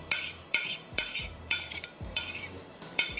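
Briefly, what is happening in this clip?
A metal spoon scraping and tapping a white ceramic plate held over a glass bowl.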